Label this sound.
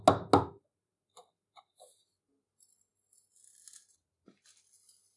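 mallet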